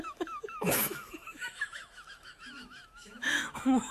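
A large husky-type dog howling and whining in wavering tones, broken by three loud, sudden noisy bursts.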